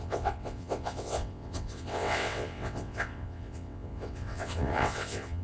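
Hands sorting through paper envelopes and supplies: light clicks and taps throughout, a rustle about one and a half to two and a half seconds in, and a sharper click about four and a half seconds in.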